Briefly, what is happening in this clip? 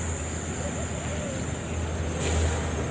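Steady high-pitched chorus of insects trilling in the vegetation around rice paddies.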